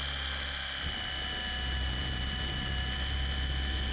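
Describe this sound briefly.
Blade 120 SR micro RC helicopter's electric motor and rotor running in flight, heard from a camera mounted on the helicopter itself: a steady whine over a low rumble.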